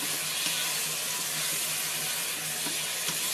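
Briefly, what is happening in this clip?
Shrimp and minced pork sizzling in a hot pan as they are stir-fried with a wooden spatula, with a few light knocks of the spatula. A steady low hum runs underneath.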